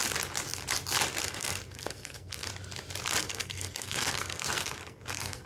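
A Cheetos snack bag crinkling irregularly as it is handled and pulled open by hand.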